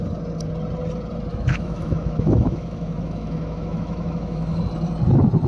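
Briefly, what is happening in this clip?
Diesel engine of an EC 5250 single-drum road roller running steadily with a deep rumble as the machine rolls over a freshly graded dirt road.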